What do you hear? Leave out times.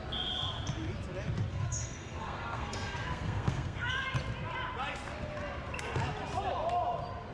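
Dodgeballs being thrown and smacking against the hard gym floor and players in a series of sharp knocks. Players are shouting over them, and the whole hall echoes.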